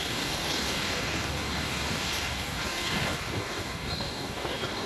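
City bus engine and traffic noise heard from inside the bus: a steady low rumble.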